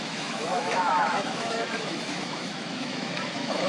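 Voices of onlookers talking over a steady rushing background noise, with one voice standing out about a second in and another near the end.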